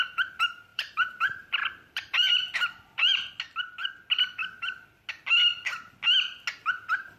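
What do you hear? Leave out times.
Lutino cockatiel singing.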